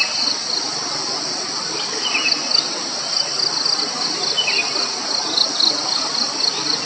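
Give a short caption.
Forest ambience.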